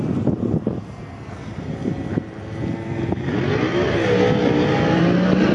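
A car engine running, rising and wavering in pitch about three seconds in and getting louder toward the end.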